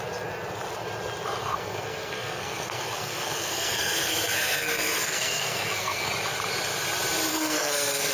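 Electric motor and propeller whine of a radio-controlled Parkzone Corsair flying past overhead. It grows louder around the middle, then swells again and drops in pitch as the plane passes near the end.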